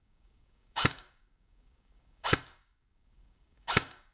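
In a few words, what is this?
airsoft gun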